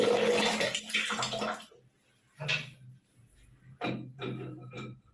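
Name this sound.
water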